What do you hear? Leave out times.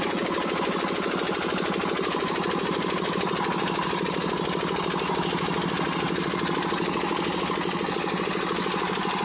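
Old stationary diesel engine running steadily with a fast knocking beat, driving a belt-driven irrigation water pump.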